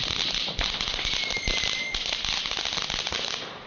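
Dense crackling of Chinese New Year firecrackers and fireworks, with a whistling tone for about a second early on. The crackling thins out near the end.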